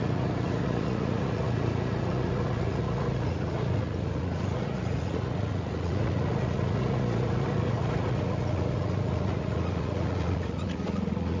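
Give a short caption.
A side-by-side UTV's engine running steadily while the vehicle drives along a dirt trail.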